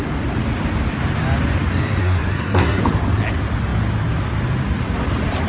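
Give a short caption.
Road traffic on a busy city avenue.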